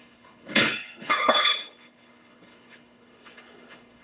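Metal engine parts clinking as an oil baffle and pickup tube are handled: a knock, then a short metallic clang that rings briefly, about one and a half seconds in.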